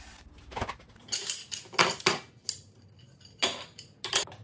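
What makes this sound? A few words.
hammer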